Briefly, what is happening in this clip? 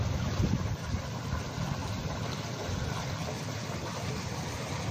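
Steady outdoor noise: a low, uneven rumble under a broad hiss, with no distinct events.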